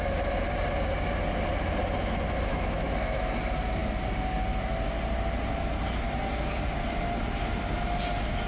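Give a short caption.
Tokyo Metro 02 series subway car running, heard from inside: a steady rumble of wheels on rail with a motor tone that climbs slowly in pitch as the train gathers speed.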